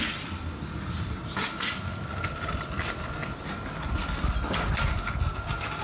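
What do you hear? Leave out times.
Footsteps on a concrete walkway: irregular sharp taps, some in quick pairs, over a low rumble and a faint steady high-pitched tone.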